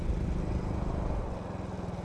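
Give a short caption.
Motorcycle engine running as the bike approaches.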